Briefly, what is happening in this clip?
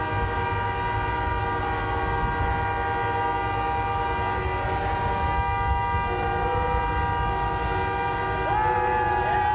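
Semi-truck air horns sounding continuously, several horns held together in a steady chord over a low rumble.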